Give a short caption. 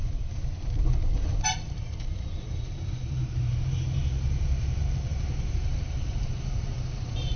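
Steady low rumble of a moving vehicle heard from inside.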